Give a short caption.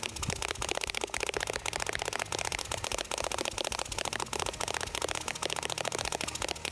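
Classic Army six-barrel airsoft minigun firing one long continuous full-auto stream of BBs, a dense, even rattle of shots over a steady low hum from the barrel-spinning motor.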